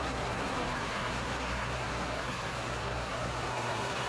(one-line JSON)
{"title": "頭城鎮外澳里, Yilan County - In the beach", "date": "2014-07-29 15:05:00", "description": "In the beach, There are boats on the distant sea, Hot weather, sound of the waves\nZoom H6 MS+ Rode NT4", "latitude": "24.89", "longitude": "121.85", "timezone": "Asia/Taipei"}